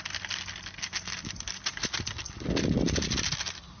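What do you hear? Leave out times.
Rapid dry clicking and rustling in a rice field.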